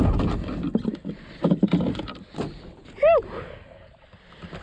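Knocks, thumps and rustling from gear being handled aboard a plastic fishing kayak on the sea. About three seconds in comes one short, loud squeak that rises and falls in pitch.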